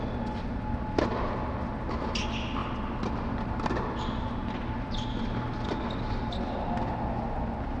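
Tennis balls knocking on a hard indoor court: several sharp single knocks, the loudest about a second in, with short high squeaks of shoes on the court, over a steady background hum.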